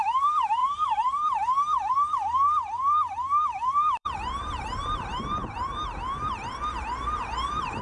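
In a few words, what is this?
ambulance siren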